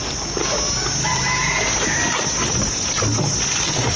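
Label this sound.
utensils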